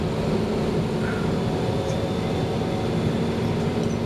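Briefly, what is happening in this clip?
Interior drone of a 1994 TMC RTS transit bus under way: its Detroit Diesel Series 50 inline-four diesel and drivetrain running steadily.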